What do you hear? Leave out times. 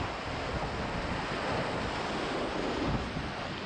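Whitewater river in high water rushing through rapids, heard up close from a kayak running them, with wind buffeting the microphone.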